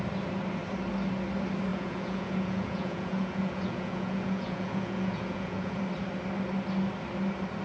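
Steady hum of a Multipro TIG 400D G-TY inverter welder and its WC 10L-SD water cooler switched on and idling, their cooling fans running, with an even low tone over a fan-like hiss.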